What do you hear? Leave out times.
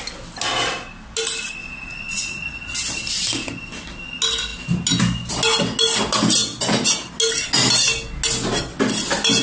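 Spoon scraping and knocking against a stainless steel pot and the rim of a glass jar as chili paste is spooned into the jar.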